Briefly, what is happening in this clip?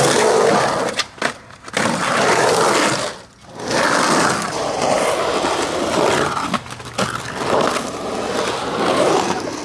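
Skateboarding across several cut-together clips: wheels rolling on rough concrete with sharp clacks and smacks of the board hitting ledges and ground.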